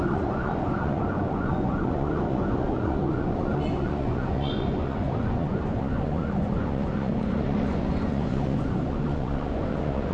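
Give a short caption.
A rapidly repeating yelp siren sounds over the steady engine and road noise of a tricycle convoy in traffic.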